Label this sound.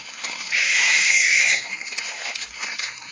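barn owl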